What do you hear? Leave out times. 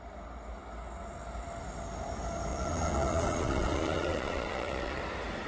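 An electric locomotive hauling passenger coaches passes by, with wheels running on the rails and the locomotive's motors.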